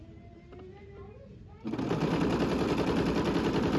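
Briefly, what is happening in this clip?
Singer Starlet sewing machine with a walking foot, stitching a quarter-inch seam through two layers of fleece.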